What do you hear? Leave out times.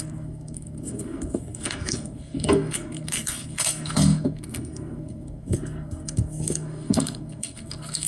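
Paper pattern sheets being handled and joined with clear tape.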